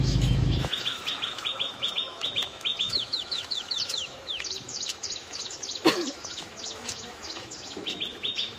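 Small birds calling: rapid trills of short, high chirps, repeated several times, with one sharp call sweeping downward about six seconds in. A low rumble at the start stops abruptly just over half a second in.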